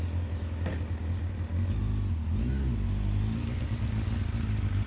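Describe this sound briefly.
Sports motorcycle engine running low and steady in first gear as the bike pulls away slowly.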